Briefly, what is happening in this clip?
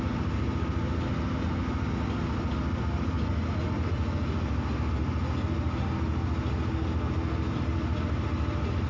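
Bus engine and road noise heard from inside the cabin, a continuous steady drone with a low hum.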